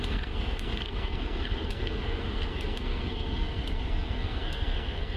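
Class 59 diesel locomotive and its stone wagons passing slowly, with a steady low engine rumble, a high hiss and scattered wheel clicks over the rail joints.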